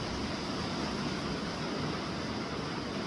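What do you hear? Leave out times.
Steady rushing of surf breaking on a sandy beach, with a rumble of wind on the microphone.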